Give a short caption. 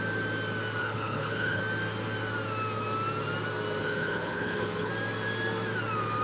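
Bagless upright vacuum cleaner running with its hose attachment on carpet, sucking up dried baking soda paste; the motor whine wavers up and down in pitch.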